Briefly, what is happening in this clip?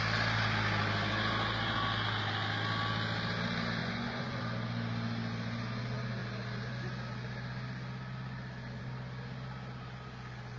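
Pickup truck engine running steadily under load as it climbs a steep dirt track, a low even hum with a noisy edge, fading gradually as the truck pulls away.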